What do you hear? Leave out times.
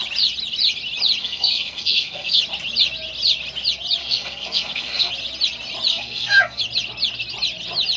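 A crowd of baby chicks peeping continuously, many short high chirps overlapping into a dense chorus.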